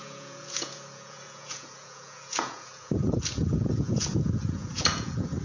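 Cleaver chopping green herbs on a wooden chopping board, sharp strikes about once a second. About halfway a loud low rumbling noise starts suddenly and continues under the chops.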